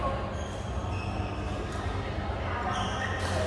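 Badminton rally: shoes squeaking on the court mat and a sharp racket hit on the shuttlecock near the end, over a steady low hum and voices in a large hall.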